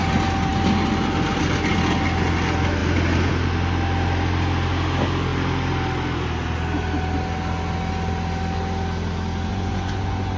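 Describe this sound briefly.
Sears SS16 garden tractor engine running steadily.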